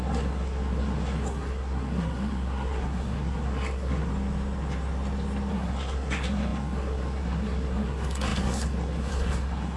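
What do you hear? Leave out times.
John Deere 120 excavator's diesel engine running steadily, heard from inside the cab.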